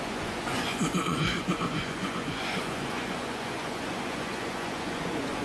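Steady hiss of a public-address microphone and hall ambience during a pause in recitation, broken about half a second in by one brief vocal sound lasting under a second.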